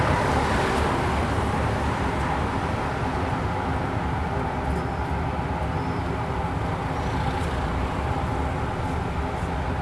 Rue Antoine Deville, Toulouse, France - Drone AIR C
air-conditioning, car, street